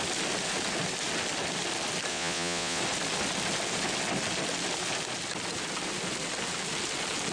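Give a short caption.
Hail and heavy rain pelting an asphalt road: a loud, steady hiss of many small, rapid impacts.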